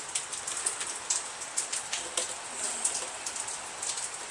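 A brush scrubbing dirt off a lawn mower engine's air cleaner housing: faint, irregular scratchy ticks over a light hiss.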